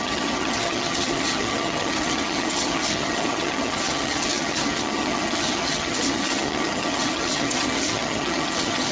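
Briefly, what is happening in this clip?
Hanwha Decan F2 pick-and-place machine running: a steady hum and whine from its linear-motor gantry, with rapid ticking clicks as the head picks and places components.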